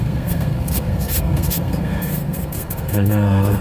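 Gloved hand rubbing and smoothing wet sand-and-mortar mix, a soft gritty scraping in short, irregular strokes.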